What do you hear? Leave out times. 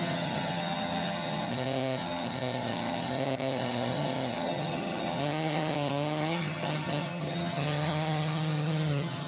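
Stihl MS 881 two-stroke chainsaw revving up and cutting through a thick log at full throttle, its pitch wavering under load in the wood.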